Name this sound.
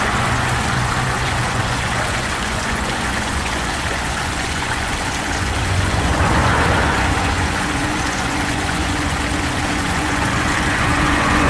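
urine stream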